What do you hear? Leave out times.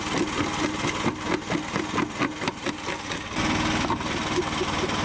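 Homemade jaw crusher running and crushing chunks of concrete, its powered jaw cycling in a fast rhythmic pulse with crunching and cracking of the concrete.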